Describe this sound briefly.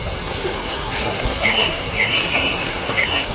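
Lakeside ambience: a steady wash of water lapping.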